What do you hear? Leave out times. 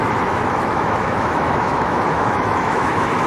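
City street traffic ambience: a steady wash of passing cars with no single event standing out.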